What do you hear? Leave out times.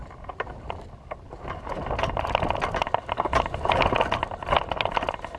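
Air rushing over the microphone of a camera mounted on a hang glider as it is launched and flown, with sharp knocks and rattles from the glider's frame.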